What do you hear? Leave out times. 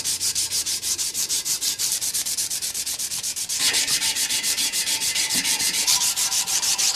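Abrasive paper rubbed by hand back and forth over the stainless-steel exhaust pipes of a BMW E46 330Ci in quick, rasping strokes, sanding off surface corrosion to polish the metal.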